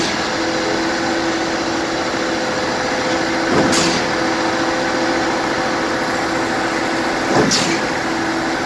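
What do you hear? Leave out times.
Small tugboat's diesel engine running with a steady drone.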